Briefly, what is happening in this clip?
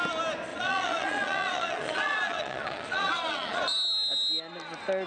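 Spectators and coaches at a wrestling match yelling over one another, many voices at once.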